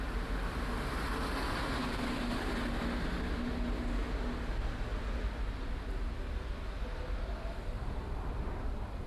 cologne, south, annostr, johanneshaus
soundmap: cologne/ nrw
obdachlose und bauarbeiten vor dem johanneshaus, köln annostrasse, morgens
project: social ambiences/ listen to the people - in & outdoor nearfield recordings